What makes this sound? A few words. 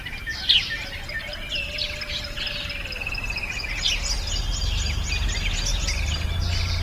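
bird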